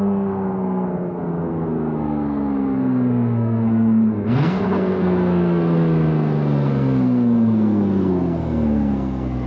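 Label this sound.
car engine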